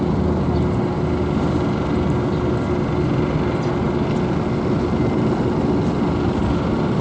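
An engine running steadily: a low, even hum that does not change.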